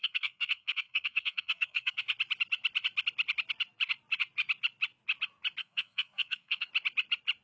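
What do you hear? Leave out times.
Yellow-vented bulbul giving a fast, rattling chatter of rapid clicking notes, nearly without pause.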